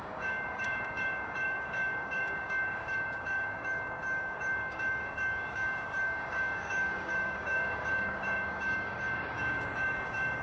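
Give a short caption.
Railroad grade-crossing bell ringing steadily.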